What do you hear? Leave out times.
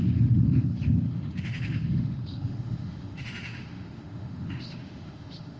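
Birds chirping.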